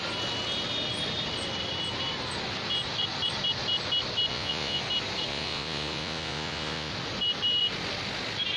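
Tractor engines of a passing convoy running steadily on a highway. About two and a half seconds in, a string of short high beeps at roughly three a second lasts a couple of seconds, with a brief pair of beeps near the end.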